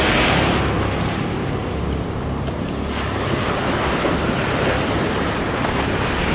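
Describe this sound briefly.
Surf breaking and washing around in the shallows, with wind buffeting the microphone.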